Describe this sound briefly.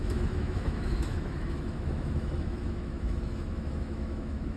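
School bus diesel engine running steadily at cruise with road rumble, heard from the driver's seat.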